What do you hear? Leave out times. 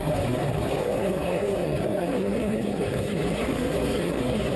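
Dirt bike engines and the engine of the RZR side-by-side carrying the camera, running at speed, over a dense steady noise.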